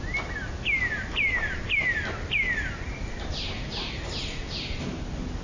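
A bird singing: four short notes that each fall in pitch, about two a second, then four higher falling notes.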